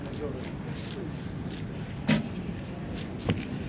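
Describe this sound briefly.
Recurve bow shot.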